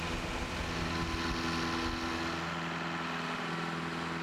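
Longtail boat's engine running steadily under way, a loud even drone over the rush of wind and water.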